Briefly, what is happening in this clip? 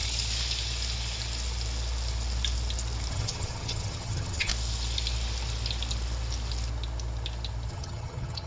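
Batter-coated tempeh deep-frying in hot oil in a wok: a steady sizzle with scattered pops and crackles.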